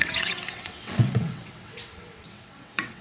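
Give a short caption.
Water trickling and dripping in a plastic jug.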